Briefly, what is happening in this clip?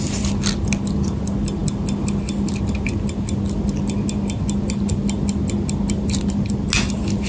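British Army G.S.T.P. mechanical pocket watch ticking steadily and fast.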